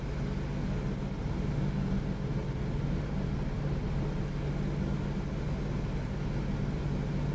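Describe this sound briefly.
A steady, low mechanical hum.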